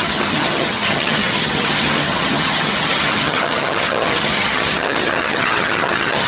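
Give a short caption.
High-pressure washer jet hissing and spattering as it blasts mud off a dump truck's tyres and the concrete beneath. A faint steady low hum runs underneath.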